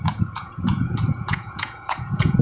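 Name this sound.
horse hooves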